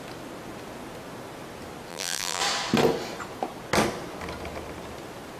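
A tow light bar being handled on a stone countertop: a loud knock about two seconds in, a quick cluster of clicks just after, and another sharp knock about three and a half seconds in.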